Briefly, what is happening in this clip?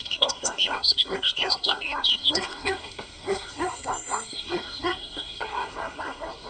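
Dogs barking in quick runs of repeated barks, with birds chirping in the background.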